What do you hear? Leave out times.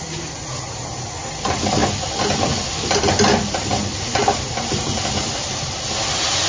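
Curry gravy simmering and sizzling in a kadai as it is stirred with a spatula, the spatula knocking against the pan now and then.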